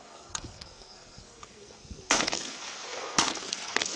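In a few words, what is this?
rifle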